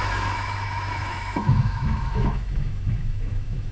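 Land Rover Defender air suspension lowering to its extra-low height: a faint steady whine with a faint hiss that stop about two and a half seconds in, over a low hum.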